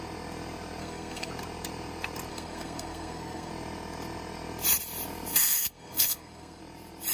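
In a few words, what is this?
compressed air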